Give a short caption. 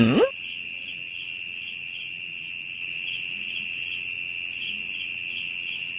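A layered countryside soundtrack. Chirping calls come first.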